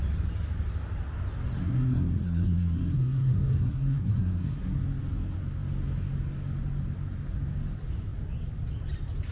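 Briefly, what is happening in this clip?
Motor vehicle engine running close by.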